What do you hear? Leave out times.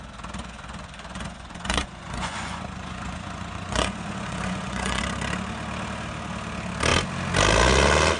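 Sonalika tractor's diesel engine running and revving hard while its rear wheels spin in loose dirt.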